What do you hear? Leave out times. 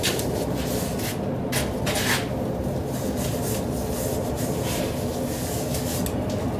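Gloved hand rubbing wet mortar over and into the joints of a glass block panel.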